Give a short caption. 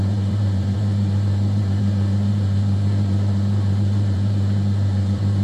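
Metal lathe running, spinning a workpiece fitted with a spider on its faceplate: a loud, steady hum from the lathe's motor and drive.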